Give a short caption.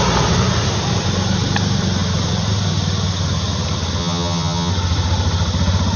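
Steady drone of motor vehicle engines running.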